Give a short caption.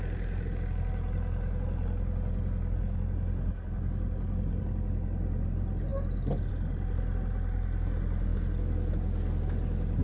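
Tractor engine running steadily, pulling a loaded trailer along a muddy track, with a constant low, even hum.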